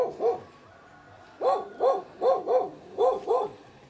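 A dog barking in quick runs: three barks at the start, then after a pause of about a second a run of about six more.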